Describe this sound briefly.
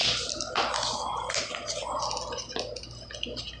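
Paper-backed plastic blister packaging being torn and crinkled open by hand, with scattered crackles and clicks.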